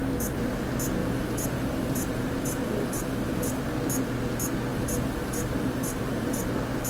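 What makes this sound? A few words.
watch button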